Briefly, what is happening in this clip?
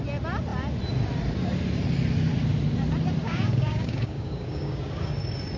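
Busy street-market ambience: motorbike engines running and passing, swelling and fading, with people talking in the background.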